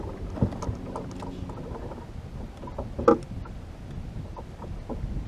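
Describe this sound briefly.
Scattered knocks and clatter on a fibreglass bass boat as a netted fish is lifted aboard and handled, with water lapping against the hull.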